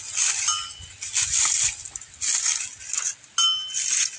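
Donkey pulling at and chewing cane grass, with irregular crunching and rustling of the dry stalks. Two brief metallic clinks ring out, one under a second in and one about three and a half seconds in.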